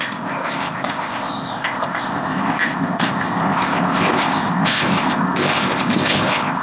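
Bare feet stepping on a trampoline mat: a handful of faint, short knocks and creaks, the clearest in the second half.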